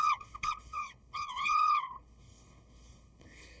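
Dry-erase marker squeaking on a whiteboard as it is stroked back and forth: a quick run of short squeaks, then one longer squeak that stops about two seconds in.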